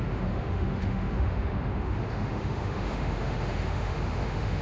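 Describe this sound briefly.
Steady low rumble of road traffic and passing vehicles.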